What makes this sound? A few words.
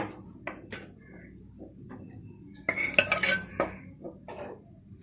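spoon and bowl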